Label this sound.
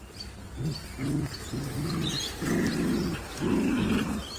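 dog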